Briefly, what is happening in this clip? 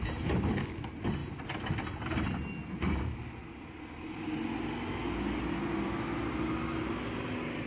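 Mack LR garbage truck's Curotto-Can arm dumping a wheeled trash cart: a run of bangs and clatter as the cart is tipped, shaken and set back down.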